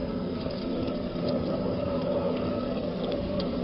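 Wild European hedgehog eating from a dish: quick, irregular small crunching and smacking clicks of chewing over a steady low hum.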